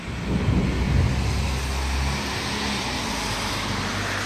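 A low rumble that swells to its loudest about a second in and then carries on steadily, with a hiss building toward the end.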